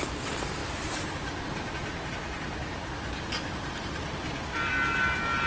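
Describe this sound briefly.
Diesel locomotive approaching, a steady low rumble.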